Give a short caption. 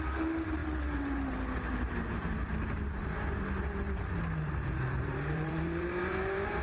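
Legend race car's Yamaha four-cylinder motorcycle engine at racing speed.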